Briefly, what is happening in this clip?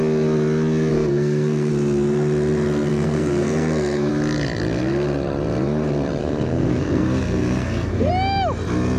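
2007 Yamaha YZ450F's 450 cc four-stroke single-cylinder engine, on a 2moto snowbike track conversion, revving up and down again and again under load in deep powder.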